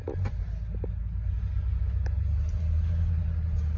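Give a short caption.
The 1966 Pontiac Catalina's 389 V8 and tyres heard from inside the moving car.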